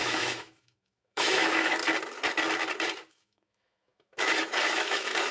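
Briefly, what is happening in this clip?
Single-serve personal blender running with plastic ping pong balls rattling and clicking against the jar.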